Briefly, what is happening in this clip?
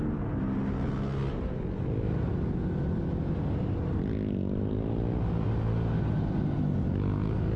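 Engines of sport ATVs and dirt bikes running as a group rides along a street.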